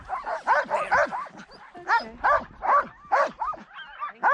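Sled dogs of a harnessed team barking and yipping in short, high, repeated calls, a couple a second, with a brief lull about one and a half seconds in.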